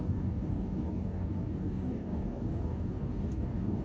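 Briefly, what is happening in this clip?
Steady low rumble of a jet airliner heard from inside the cabin in flight: turbofan engine and airflow noise at an even level.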